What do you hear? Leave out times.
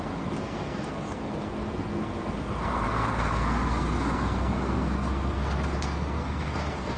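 Hydraulic excavator's diesel engine running under working load while it digs in a shallow river, over the rush of the water, with a few sharp clanks.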